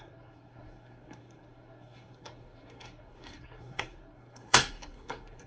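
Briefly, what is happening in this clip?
Clear plastic clamshell package being handled around a laptop RAM stick: scattered crinkles and clicks of stiff plastic.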